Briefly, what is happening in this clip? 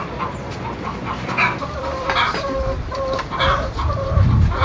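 Chickens clucking.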